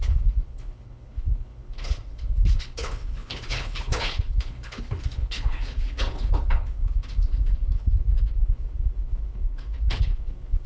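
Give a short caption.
Handling noise: irregular rustling and scraping with scattered knocks as fishing rods and a tackle backpack are moved about and fitted together.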